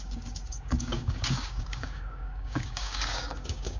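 Silver-tone metal chain and pendant clinking lightly as they are handled, a scatter of small irregular metallic clicks and jingles.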